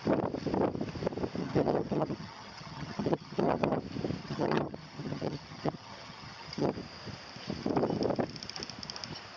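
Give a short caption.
Wind buffeting the microphone in irregular gusts, over a steady faint high hiss.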